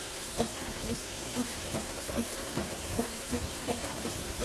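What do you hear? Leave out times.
LOWA 50 PS narrow-gauge steam locomotive, built in Babelsberg in 1951, pulling away under steam.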